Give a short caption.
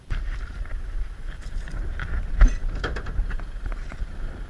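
Footsteps in jandals crunching over wet river stones, with irregular clicks and wind rumbling on the microphone.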